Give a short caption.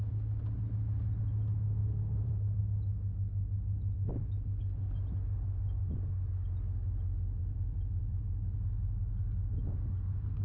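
Loaded pickup truck's engine running steadily at low speed as it creeps through a dirt scrap yard, with scattered knocks and rattles from the scrap metal in the bed.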